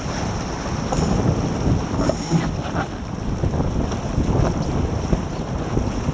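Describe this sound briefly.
Wind buffeting the microphone and water rushing along the hulls of a Taipan sailing catamaran under way.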